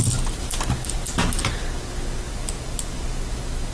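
A dull knock, then scattered light clicks and taps from game pieces being handled: cards and the plastic-and-cardboard box tray.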